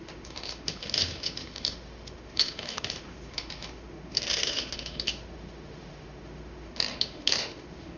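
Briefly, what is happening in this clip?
Go stones clicking and clattering on a wooden board as they are picked up, slid and set down by hand in an irregular run of sharp clicks and quick little clusters.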